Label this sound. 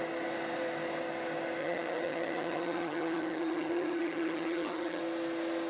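shop vac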